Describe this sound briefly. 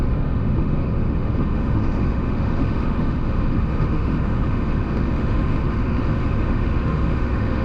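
Chenglong heavy truck cruising at highway speed, heard from inside the cab: a steady engine drone and road rumble.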